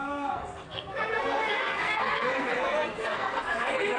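Speech only: several voices talking over one another as chatter, briefly dropping off about a second in, then busy again.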